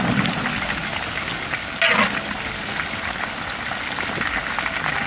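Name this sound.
deep frying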